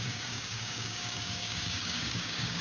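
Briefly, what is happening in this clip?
Märklin H0 model trains running on metal M-track.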